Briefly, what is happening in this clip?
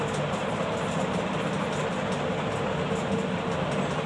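Steady mechanical hum with one constant mid-pitched tone, running evenly without a break.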